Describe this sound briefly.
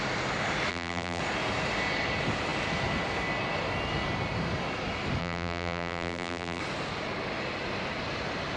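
Jet airliner engines running: a steady high whine over a broad rushing noise.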